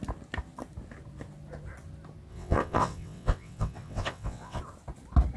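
Irregular knocks and thumps, the loudest a pair about two and a half seconds in and two more near the end.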